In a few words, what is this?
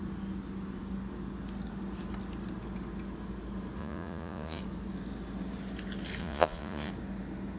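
room hum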